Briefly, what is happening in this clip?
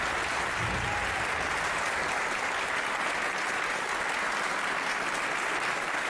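Concert-hall audience applauding steadily.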